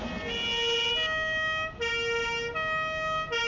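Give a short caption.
A combine harvester's diesel engine rumbling as it passes.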